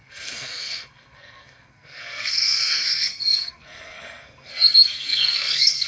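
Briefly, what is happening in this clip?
Finger-whistling attempts: a series of breathy blows through the lips and fingers.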